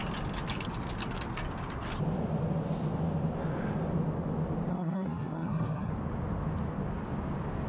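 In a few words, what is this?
engine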